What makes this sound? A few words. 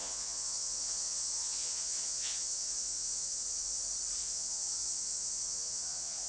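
cicada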